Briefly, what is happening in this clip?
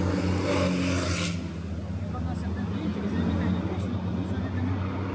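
Diesel engines of racing trucks running and driving past on the circuit. The sound swells several times as trucks go by.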